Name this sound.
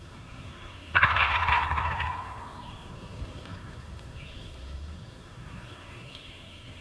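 wild turkey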